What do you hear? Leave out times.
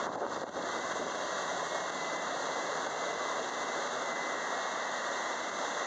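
Sikorsky S-92 helicopter's turbines and rotor, a loud steady noise as it hovers and passes close overhead, with a thin high turbine whine.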